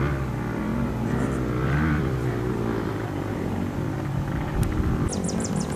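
Off-road motorcycle engine revving up and down, not close by, as a rider works along a hillside dirt trail. Near the end a high, rapid chirping at about six a second begins.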